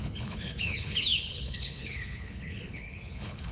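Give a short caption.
Small birds chirping on and off over a low steady rumble.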